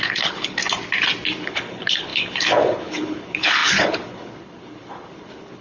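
Paper muffin liner crinkling and crackling as it is peeled off a baked muffin, many small quick crackles, then two short sniffs about two and a half seconds in.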